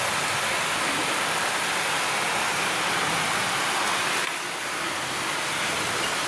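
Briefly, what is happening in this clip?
Heavy rain pouring down in a thunderstorm, a steady, even hiss.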